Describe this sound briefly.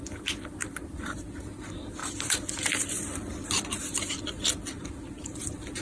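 Sparse small clicks and short scrapes of a hand tool working against a steel retaining ring inside a rotary hammer's barrel, lifting the ring. The clicks are sharp and isolated, with quiet stretches between.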